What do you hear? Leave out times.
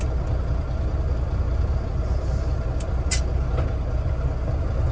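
Volvo D12 diesel semi truck under way, heard from inside the cab.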